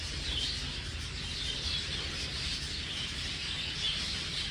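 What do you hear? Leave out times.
A roomful of budgerigars chattering and chirping without pause, over a low steady hum.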